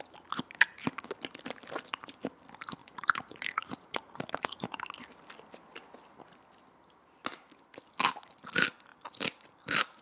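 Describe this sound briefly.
Close-miked chewing and crunching of food, wet mouth sounds and bites in dense clusters.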